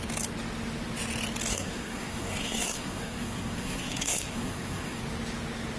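Scissors snipping through thin, gauze-like fabric: four faint, short cuts about a second and a half apart, over a faint steady hum.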